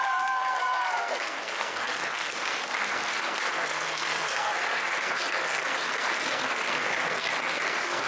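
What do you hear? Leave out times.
A mixed choir's last sung notes slide and are held.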